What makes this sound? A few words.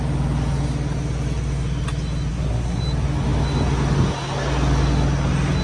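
truck engine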